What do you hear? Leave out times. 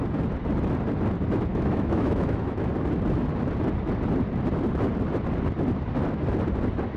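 Steady rumble of a passenger train running at speed, heard from an open coach door, with wind rushing over the microphone.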